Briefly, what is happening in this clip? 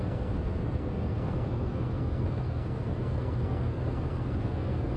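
Sport motorcycle engine running under way and accelerating.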